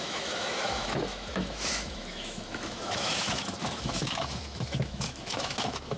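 A QuickJack lift frame being handled and loaded into a truck: a run of separate metal knocks and clanks, the loudest about three and a half to six seconds in, over a low hum.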